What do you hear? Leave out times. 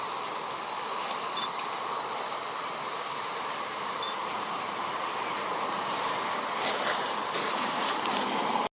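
Steady hissing insect chorus of tropical forest.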